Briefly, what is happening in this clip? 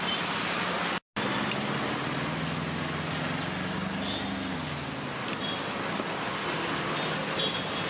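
Steady roadside traffic noise from passing motor vehicles.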